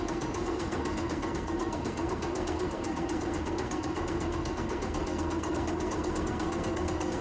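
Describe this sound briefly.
Stopped Tosaden street tram, car 625, with its onboard machinery running: a steady mid-pitched drone with a fast, even mechanical chatter and no change throughout.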